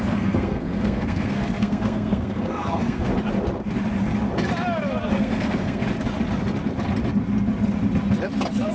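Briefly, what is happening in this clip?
Bobsled roller coaster ride.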